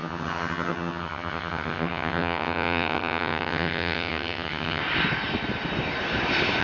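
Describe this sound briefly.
Twin turbofan engines of a Boeing 767-200ER on landing approach passing overhead.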